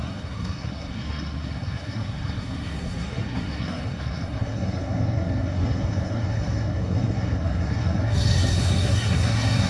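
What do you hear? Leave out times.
BNSF diesel freight locomotives running past at close range: a steady low engine drone that grows louder as the lead units come up, with wheel and rail noise.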